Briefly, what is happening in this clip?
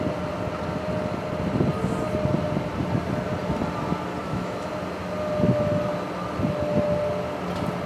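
Liebherr 944C crawler excavator working brick rubble: its engine and hydraulics run steadily with a whine, while the steel bucket scrapes, knocks and rattles through broken brick.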